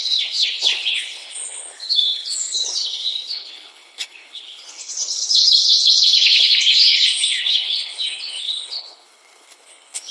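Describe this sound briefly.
Curry leaves, garlic and dried red chillies crackling and spluttering in hot oil in an aluminium pot as they are stirred.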